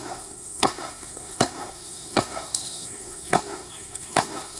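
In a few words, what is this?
chopping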